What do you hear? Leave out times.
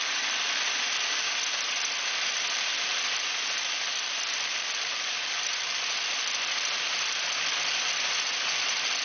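Homemade multi-cam, rocker-arm machine running at high speed.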